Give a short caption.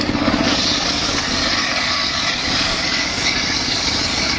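Homemade circular saw rig running with a large blade cutting teak planks.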